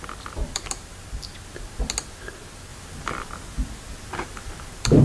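Scattered light clicks of a computer mouse being clicked and scrolled through software menus, a dozen or so spread unevenly. A brief louder low sound comes near the end.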